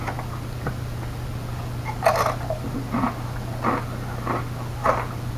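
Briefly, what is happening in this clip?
Doritos tortilla chips being bitten and chewed close to the mouth.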